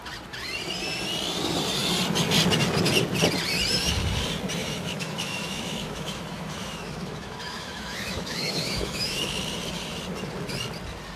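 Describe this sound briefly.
Tamiya Clodbuster RC monster truck's electric motors and gears whining, the pitch rising and falling as the throttle is worked in repeated bursts of driving. Its tyres hiss through water on wet asphalt.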